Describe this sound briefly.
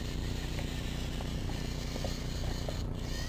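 LEGO Mindstorms NXT servo motors and plastic gear trains whirring as a small wheeled robot drives over concrete. In places the whine wavers in pitch.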